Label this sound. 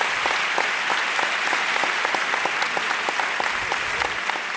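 audience applause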